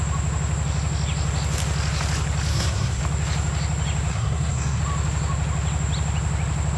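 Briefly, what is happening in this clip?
A steady low mechanical drone, evenly pulsing like a motor running, under a constant high insect whine and a few short bird chirps.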